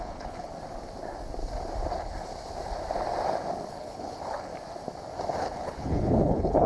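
Skis sliding and scraping over packed snow, with wind rushing on the microphone; the noise swells louder about five and a half seconds in.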